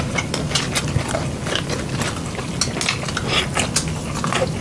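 Close-miked eating: several people chewing and biting into roast beef and boiled seafood by hand, giving scattered wet smacks, clicks and crunches at an irregular pace, over a faint low steady hum.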